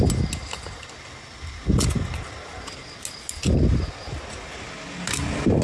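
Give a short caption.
Small-scale handling noise of a smartphone teardown: a metal pry tool and tweezers tick and click against the phone's frame and parts, with about six soft bumps as the phone and tools are moved.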